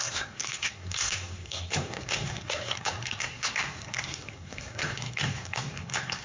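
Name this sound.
slime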